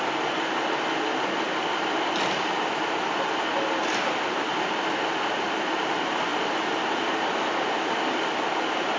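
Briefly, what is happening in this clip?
Northern diesel multiple unit running at the platform with a steady rumble and hum.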